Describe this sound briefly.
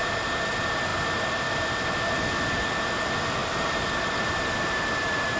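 Model jet's turbine engine heard onboard in flight: a steady high whine over rushing air.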